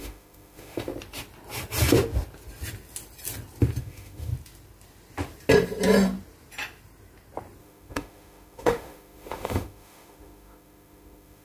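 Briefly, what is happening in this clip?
Irregular scraping and knocking as a halved young papaya is cut and handled on a wooden cutting board.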